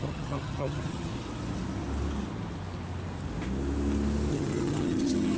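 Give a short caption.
City traffic noise, steady throughout.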